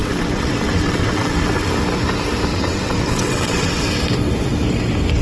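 Steady hiss of a burning smoke bomb pouring out smoke; the higher part of the hiss fades about four and a half seconds in.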